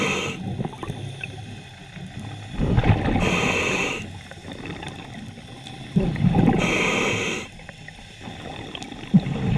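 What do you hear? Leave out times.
Scuba diver breathing through a regulator underwater.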